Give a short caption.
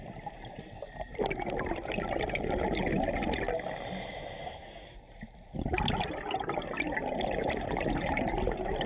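Scuba diver's own regulator breathing, heard underwater through a mask-mounted GoPro's housing: about four long bursts of exhaled bubbles gurgling from the regulator exhaust, each separated by a quieter stretch of inhalation with a faint steady hiss.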